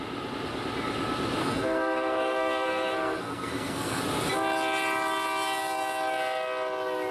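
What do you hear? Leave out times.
Union Pacific GE AC4400CW locomotive's multi-tone air horn sounding for a grade crossing.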